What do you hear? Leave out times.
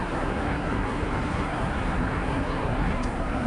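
City street traffic noise at an intersection.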